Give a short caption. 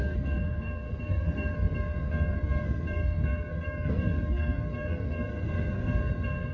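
Freight train wagons rolling through a level crossing: a heavy rumble with several loud metallic clunks. Over it the crossing's warning bell rings steadily.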